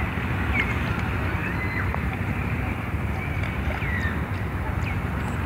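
Steady outdoor background noise with faint, short bird chirps about once a second.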